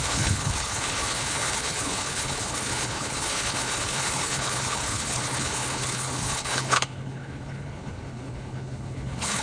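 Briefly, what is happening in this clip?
Hose nozzle's water jet hissing as it sprays onto a fast-spinning 3D-printed Pelton wheel, over a steady low hum from the spinning wheel and the generator motor it drives.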